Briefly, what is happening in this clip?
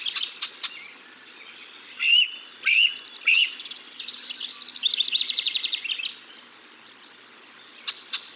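Wild songbirds singing in the surrounding woods.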